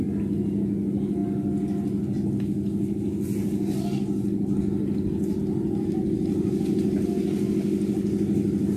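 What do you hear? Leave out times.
A steady low hum runs throughout.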